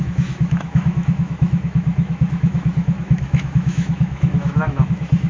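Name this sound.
motorcycle engine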